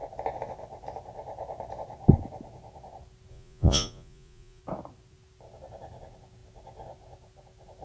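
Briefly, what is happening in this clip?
Colored pencil scratching faintly on paper as it colors in, in two stretches, with a few sharp knocks in the pause between.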